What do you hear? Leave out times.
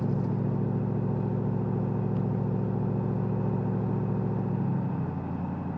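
Pickup truck's engine and road noise heard from inside the cab while driving.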